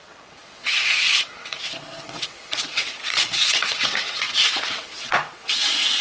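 Folded paper leaflet being handled and turned over: a sliding rustle, then a run of crinkles and crackles with one sharp snap of the paper, then another sliding rustle.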